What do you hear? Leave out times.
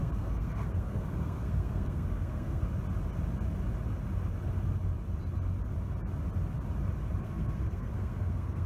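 Car driving along a highway, heard from inside the cabin: steady, low road and engine noise.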